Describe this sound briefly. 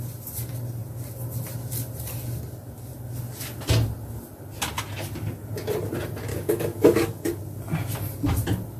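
Bathroom cabinet door being opened and handled.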